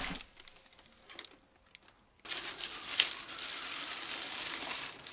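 Clear plastic wrapping crinkling as it is handled around a stainless steel ultrasonic cleaner tank: a short loud burst with a low bump under half a second in, then continuous crinkling from about two and a half seconds in that stops just before the end.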